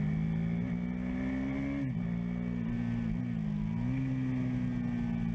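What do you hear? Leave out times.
A KTM Duke 390's single-cylinder engine, breathing through an Arrow Pro Race exhaust with the catalytic converter removed, is ridden hard through bends. Its pitch rises and falls with the throttle, broken by several quick dips.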